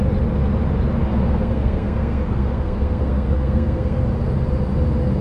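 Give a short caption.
Steady low rumble of heavy motor traffic that slowly fades over the stretch, with a faint steady hum above it.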